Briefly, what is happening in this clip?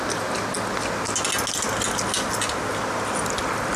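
Close-up eating sounds: chewing, lip smacks and fingers squishing watered rice (pakhala) in steel bowls, heard as scattered short wet clicks over a steady low hum.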